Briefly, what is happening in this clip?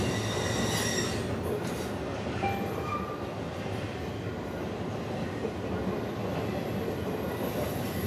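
CN double-stack intermodal freight train rolling past, heard from inside a city bus: a steady rumble of wheels and running noise.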